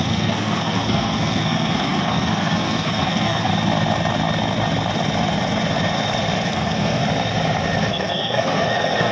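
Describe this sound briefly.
Helicopter lifting off and climbing away, its rotor and turbine running in a loud, steady drone.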